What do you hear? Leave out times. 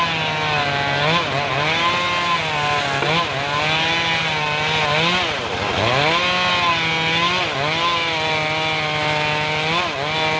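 Engine of a homemade circular-saw rig running under load.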